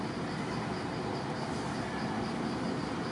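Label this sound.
forest ambience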